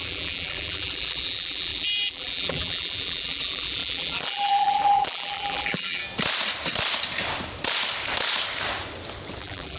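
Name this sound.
pistol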